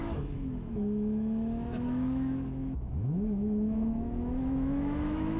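Nissan Skyline R33 GT-R's built RB30 straight-six with a big single turbo, heard inside the cabin while the car accelerates hard through the gears. Engine pitch climbs, then falls at each gear change: about a second in, around halfway and at the end.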